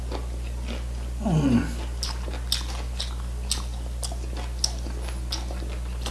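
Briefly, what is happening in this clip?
Close-miked mouth sounds of a man eating crispy fried pork belly (lechon kawali): repeated sharp crunches and chewing.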